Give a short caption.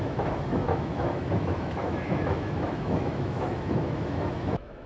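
Escalator running, a steady low hum with dense, irregular clattering and clicking from the moving steps.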